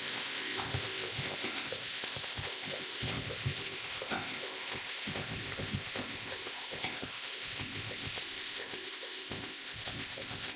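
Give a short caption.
Chicken pieces sizzling steadily in hot oil in an iron skillet, while a slotted metal spatula scrapes the pan and turns them, with irregular knocks and clicks of metal on iron.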